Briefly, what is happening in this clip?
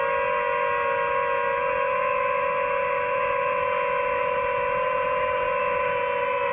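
DJI FPV drone's motors and propellers whining steadily in flight.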